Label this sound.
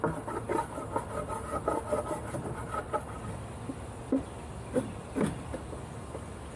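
honeybees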